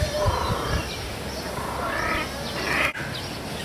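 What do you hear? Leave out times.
Several birds calling: a mix of short calls and chirps of different shapes, some rising and some falling.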